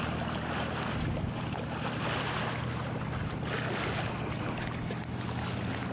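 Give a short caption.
Wind buffeting the microphone and water rushing past the hull of an Albin Accent sailboat under sail.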